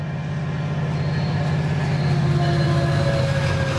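Caltrain commuter train passing: a steady low rumble that swells to its loudest about three seconds in, with a few faint thin whining tones above it.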